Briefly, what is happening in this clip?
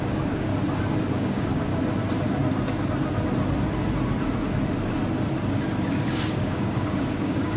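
Steady machine drone with a faint constant hum, of the kind made by a bakery's fan or oven burner, with a few brief hissy ticks over it.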